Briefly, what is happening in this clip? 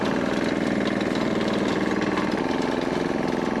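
Single-cylinder Lombardini 510 diesel engine of a Ferrari 72S tracked walk-behind tractor running steadily under load while its rotary tiller works the soil, with a rhythmic clatter.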